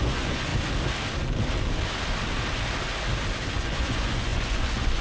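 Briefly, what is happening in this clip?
Hurricane eyewall winds with wind-driven rain: a loud, steady rush of wind and rain, with wind buffeting the microphone.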